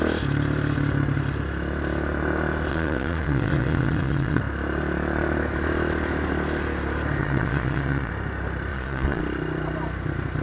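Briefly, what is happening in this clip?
Honda 400EX ATV's single-cylinder four-stroke engine, fitted with an aftermarket White Bros exhaust, running under load while being ridden.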